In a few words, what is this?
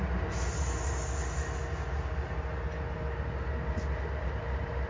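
locomotive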